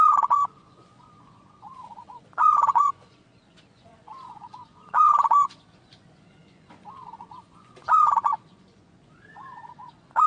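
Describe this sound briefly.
Zebra dove (perkutut) cooing.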